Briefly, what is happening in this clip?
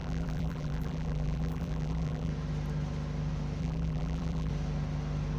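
Puris deep-frying in hot oil in a kadhai, a steady sizzle, over a steady low machine hum.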